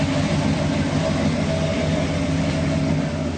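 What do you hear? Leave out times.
A 460 cubic-inch Ford big-block V8 with headers and two-chamber Flowmaster mufflers, idling steadily.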